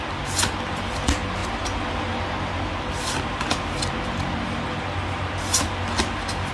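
Pokémon trading cards being slid and flipped through by hand: a few soft swishes of card against card, and one sharp click about a second in.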